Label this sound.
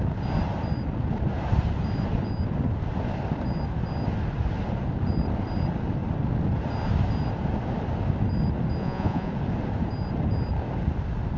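wind noise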